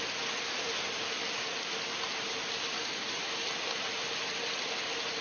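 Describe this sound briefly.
Heavy rain falling steadily, a dense even hiss, with a faint steady hum underneath.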